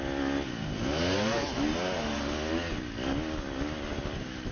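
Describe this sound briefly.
Motocross bike engine heard from on board, revving up and dropping back again and again as the rider accelerates, shifts and rolls off for corners.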